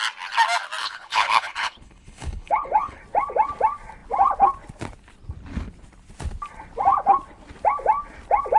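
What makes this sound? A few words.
sea lion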